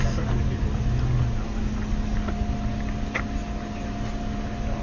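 A steady mechanical hum over a low, uneven rumble.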